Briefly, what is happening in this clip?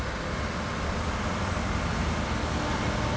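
Diesel engine of a John Deere 8850 articulated four-wheel-drive tractor (Kinze re-power) running steadily under load while pulling a tillage implement through the field, a deep steady drone with a low hum.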